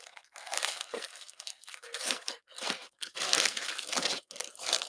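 Clear plastic poly bag crinkling and rustling in irregular bursts as a jersey is handled inside it.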